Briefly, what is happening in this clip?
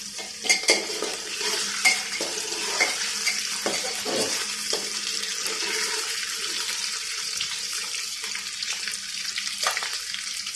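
Paneer cubes and cumin seeds sizzling in hot oil in a pressure cooker, a steady hiss.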